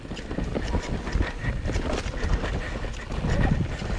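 Mountain bike rolling fast down a dirt singletrack: a steady low rumble from the tyres and frame over rough ground, with many quick rattling clicks and knocks from the bike as it is shaken over roots and bumps.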